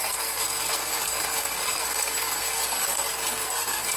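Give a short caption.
Linemar Feeding Bird Watcher battery-operated tin toy running: its small electric motor and gearing whir steadily.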